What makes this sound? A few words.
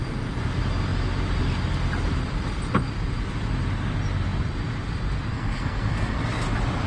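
vehicle interior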